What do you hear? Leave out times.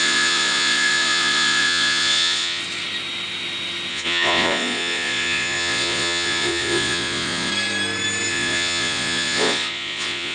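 Sliding table panel saw running with a steady blade whine, ripping a timber board in several passes, with hissing noisier stretches while the blade is in the wood.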